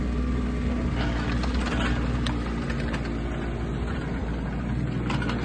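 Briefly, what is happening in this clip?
Diesel engine of a Takeuchi TB210R micro excavator running steadily while the boom and bucket are worked.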